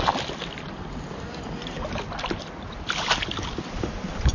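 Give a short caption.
Wind rumbling on the microphone and water around a kayak, with a few short splashes as a hooked bass is brought in to the boat.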